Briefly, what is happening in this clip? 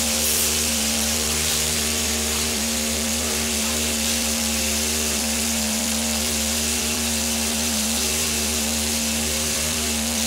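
Loud, steady mechanical drone from an engine or machine running at constant speed, its pitch holding unchanged throughout, over a hiss.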